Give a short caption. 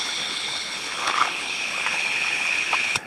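Jetboil MiniMo canister gas stove burner running under its pot while heating water, a steady hissing rush.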